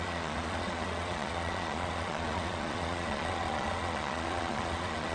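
KiHa 283 series diesel express railcar idling at a standstill, its engines giving a steady low drone with a constant hum above it.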